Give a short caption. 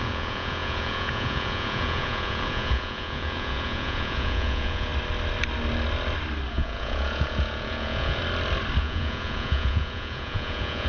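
Racing ride-on mower's engine running hard at track speed, heard from a camera mounted on the mower, with heavy low buffeting on the microphone.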